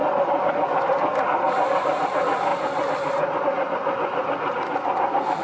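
Double-headed ALCo WDM-3A diesel locomotives chugging steadily as they work a passenger train, their engines under load and putting out black exhaust.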